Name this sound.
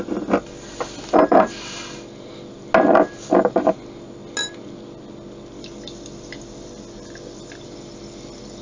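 soda can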